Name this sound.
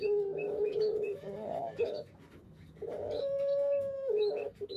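dove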